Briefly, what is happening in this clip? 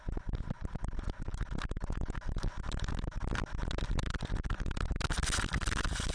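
Wind buffeting and snow scraping on an action camera sliding fast down a snowy slope.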